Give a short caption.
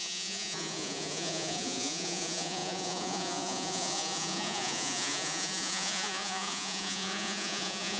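A pack of mini motocross bikes, small two-stroke engines, racing together, several engines revving up and down in pitch over each other.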